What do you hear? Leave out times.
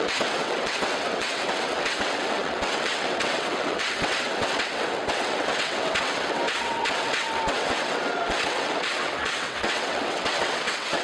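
Dense, continuous crackling of many firecrackers and fireworks going off together, sharp bangs following one another too fast to count, with no break.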